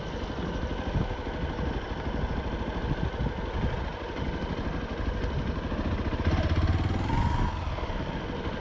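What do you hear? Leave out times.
Hero XPulse 200's single-cylinder engine being ridden, the revs rising and falling with several throttle surges.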